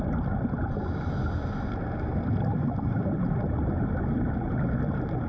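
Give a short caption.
Scuba diver breathing through a regulator underwater: a steady rumbling water noise.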